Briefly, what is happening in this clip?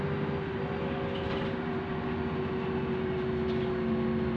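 Scania N113DRB double-decker bus under way, heard from the upper deck: its rear-mounted six-cylinder diesel and drivetrain running steadily with road noise.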